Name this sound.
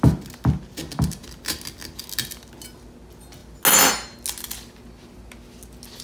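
kitchen knife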